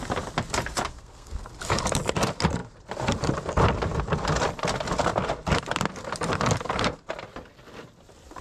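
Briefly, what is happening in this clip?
Plastic shopping bags rustling and crinkling as they are handled and packed in, with irregular knocks of the goods inside being shifted.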